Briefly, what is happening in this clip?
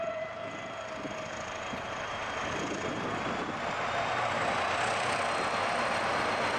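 Fablok SM42 diesel shunting locomotive approaching under power.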